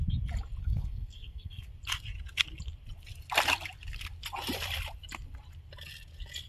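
Water splashing and sloshing in short bursts, the two longest about three and a half and four and a half seconds in.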